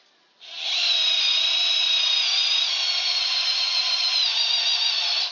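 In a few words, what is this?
cordless drill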